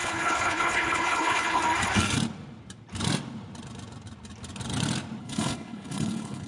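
Detroit Diesel 12V-71 two-stroke V12 diesel starting up. For about three seconds there is a steady whine made of several even tones. Then the engine fires unevenly in several surges of speed that rise and fall, fading toward the end.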